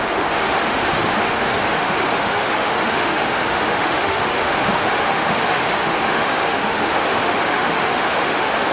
Pont d'Outrelepont, Malmedy, Belgique - Warche river
River is quite high.
Tech Note : Sony PCM-D100 internal microphones, wide position.